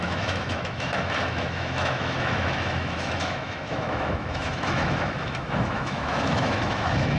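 A rusted steel water tower toppling as an excavator pulls it over: the excavator's engine runs under load while the tower's steel frame creaks and cracks. It ends in a loud crash about seven seconds in as the tower comes down.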